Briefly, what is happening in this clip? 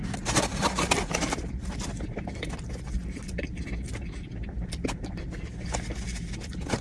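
Biting into and chewing crispy fried chicken sandwiches.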